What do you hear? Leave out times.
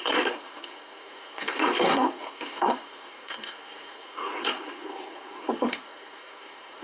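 Screwdriver working the screws of a wall outlet: irregular small clicks, taps and scrapes of the metal tip on screw heads and the plastic receptacle and cover plate.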